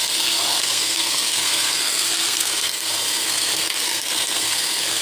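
A heap of fresh mint leaves frying in hot oil in a pan, giving a steady sizzle.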